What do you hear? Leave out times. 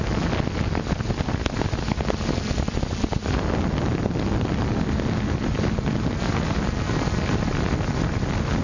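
Electric radio-controlled helicopter in forward flight, heard from its onboard camera.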